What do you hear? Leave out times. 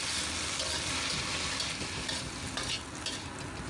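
Diced okra and carrot sizzling in a black wok while a metal spatula stirs, scraping and clacking against the pan many times over the steady sizzle.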